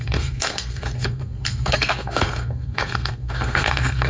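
Thin paper wrapper crinkling and rustling as hands unfold it from a stack of paper stamp blanks, a run of irregular sharp crackles.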